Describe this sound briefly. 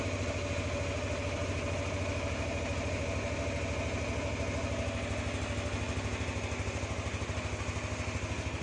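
2009 Suzuki Skywave 250 scooter's single-cylinder four-stroke engine running at a steady speed.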